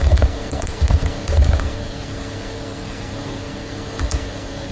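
Computer keyboard being typed on: a quick run of keystrokes for about two seconds, then a single click about four seconds in.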